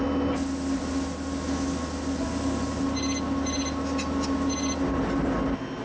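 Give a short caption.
Steady electrical humming of kitchen equipment.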